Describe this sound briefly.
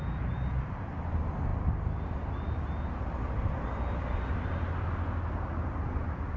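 Steady road traffic with a low engine hum.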